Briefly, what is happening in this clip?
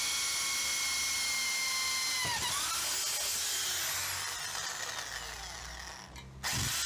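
Electric drill running with a small spinning bit held against the smoker's painted steel drum: a steady motor whine that slowly sinks in pitch.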